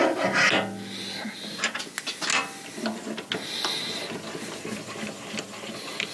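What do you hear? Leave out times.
Scattered metallic clicks, clinks and rubbing as a small drill chuck and a home-made aluminium tool holder are handled and tightened by hand on a metal lathe, with a few louder clattering knocks.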